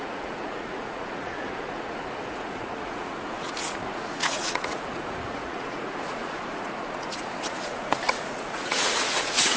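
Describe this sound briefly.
Steady hiss of rain.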